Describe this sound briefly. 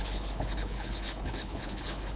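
Permanent marker writing on paper: a run of short, faint scratchy strokes as words are written out by hand.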